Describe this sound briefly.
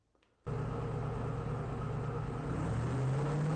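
Twin-turbo 454 cubic inch LS V8 running.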